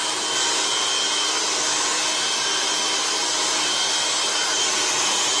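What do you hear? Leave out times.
Handheld hair dryer blowing steadily on wet hair to dry it straighter, a continuous airy rush with a faint steady whine.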